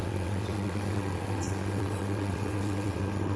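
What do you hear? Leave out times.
Metro train's sliding doors closing.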